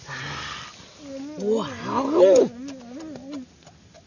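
Wordless human voices: drawn-out, wavering vocal cries with no words, loudest a little past two seconds in, after a short rustle near the start.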